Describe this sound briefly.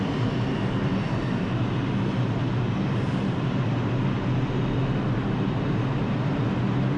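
New York City subway train running: a steady rumble of wheels on track with a low hum underneath.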